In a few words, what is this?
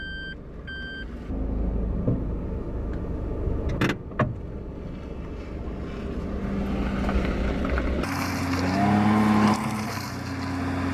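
reversing beeper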